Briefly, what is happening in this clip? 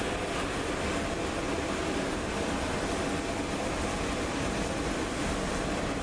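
Boeing 777 airliner's jet engines giving a steady rushing roar as it rolls out on a wet runway after touchdown.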